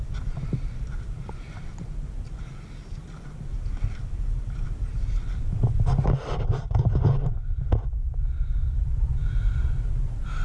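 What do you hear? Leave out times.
Footsteps crunching on a loose gravel dirt road, with wind rumbling on the microphone.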